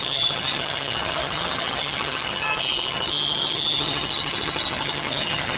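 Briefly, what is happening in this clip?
Loud street crowd noise, many voices at once, with vehicle horns tooting and vehicle engines running.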